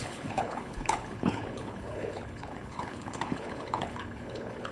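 Bernese Mountain Dog puppy moving about, her claws clicking and tapping faintly and irregularly on a hardwood floor.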